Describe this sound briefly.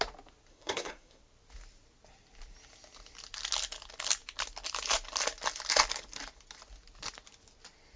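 Trading card pack wrappers being torn open and crinkled, with cards handled and flicked through in the hands, giving many short crackles and clicks.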